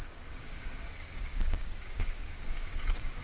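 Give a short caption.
Mountain bike ridden fast along a dirt forest singletrack: wind buffets the camera microphone with a steady low rumble while the bike rattles over roots and rocks.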